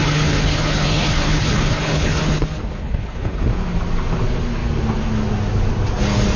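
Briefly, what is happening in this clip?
Spec E30 race car's straight-six engine heard from inside the stripped cabin at racing speed.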